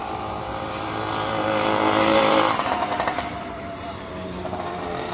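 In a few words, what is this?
vehicle engine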